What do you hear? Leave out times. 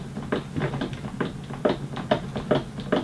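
Standing desk being adjusted.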